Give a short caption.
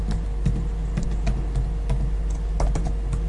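Typing on a laptop keyboard: irregular key clicks, entering login details.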